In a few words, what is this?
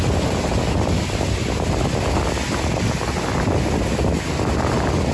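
wind and surf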